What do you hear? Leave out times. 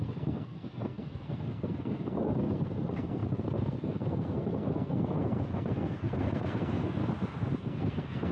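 Wind buffeting the microphone in uneven gusts.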